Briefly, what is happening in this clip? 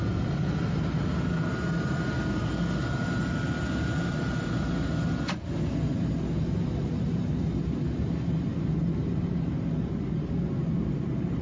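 Large Poreba gap bed engine lathe running, a steady low mechanical rumble from its motor and headstock gearing.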